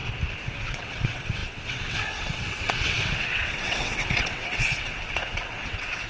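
Ice skates scraping and gliding on a rink, with a low fluttering rumble of wind and handling on a body-worn camera's microphone and a few faint sharp clicks.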